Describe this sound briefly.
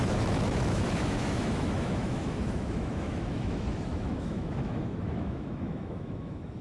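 The blast wave of the 2020 Beirut port explosion (an ammonium nitrate detonation) hitting nearby.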